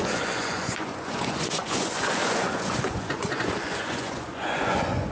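Several sharp clicks and knocks from a man climbing into the seat of an electric forklift, over a steady rushing noise.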